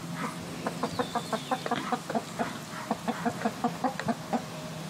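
A flock of hens clucking as they feed: a quick run of short clucks, several a second, that starts about a second in and stops shortly before the end.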